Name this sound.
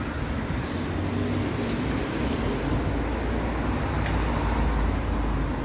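traffic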